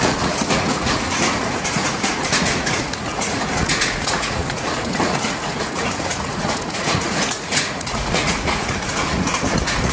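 Heavy hail pelting the ground and pavement in strong wind: a dense clatter of many small impacts over a steady rush of wind.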